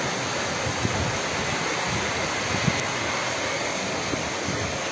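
Heavy rain pouring down in a strong wind, a steady rushing hiss, with gusts buffeting the microphone a few times.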